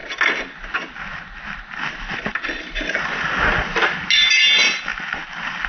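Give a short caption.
Hand tool and metal parts clicking and clinking as small bolts are backed out of a mower's blade-hub plate.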